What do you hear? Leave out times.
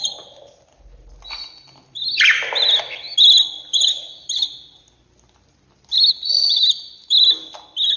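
Budgerigar chicks in the nest box giving trains of quick, repeated high chirps, the begging calls of chicks being fed by a parent, with brief rustling in between.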